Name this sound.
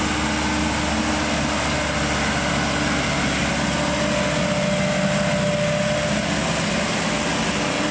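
truck engine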